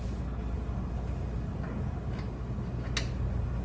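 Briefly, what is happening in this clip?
Small clicks and knocks of hardware being handled and fitted on a camera tripod.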